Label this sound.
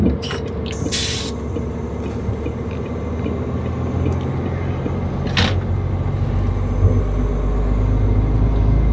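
truck engine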